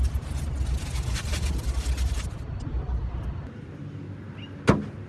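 Aluminium foil crinkling as a foil-wrapped food parcel is pressed into a car's engine bay, over a low rumble. About four and a half seconds in, the car's bonnet slams shut with a single loud thud.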